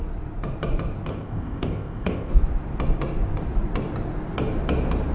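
Stylus tapping and scraping on the glass face of an interactive touchscreen board during handwriting, heard as an irregular run of sharp clicks, several a second.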